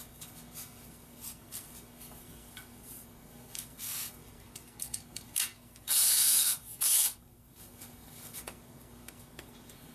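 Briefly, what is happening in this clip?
A quick run of ratcheting clicks from a quick-grip bar clamp being squeezed tight, with scattered handling knocks, over a steady low hum.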